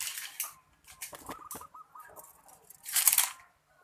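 A steel tape measure's blade pulled out and let back in: two short rasping bursts, one near the start and a louder one about three seconds in, with a few clicks between. A bird calls in the background, a short run of quick notes.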